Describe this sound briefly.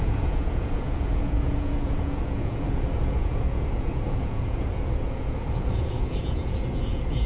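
JR 113 series electric train running, heard from aboard: a steady low rumble of wheels and traction motors.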